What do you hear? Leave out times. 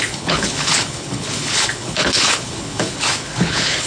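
A sponge pressed onto wet paper pulp on a screen to push the water out: faint, irregular soft handling sounds and small knocks.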